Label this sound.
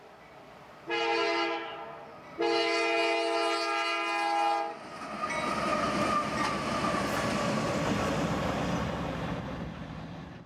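train horn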